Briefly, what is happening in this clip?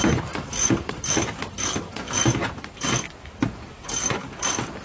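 Socket ratchet wrench clicking rapidly and a little unevenly as it is swung back and forth, running in the anchor bolt of a seat belt buckle stalk.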